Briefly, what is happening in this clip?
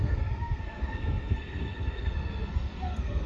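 BM 72 electric multiple unit braking into a station, its traction motors whining in several tones that fall in pitch as it slows, over a low rumble.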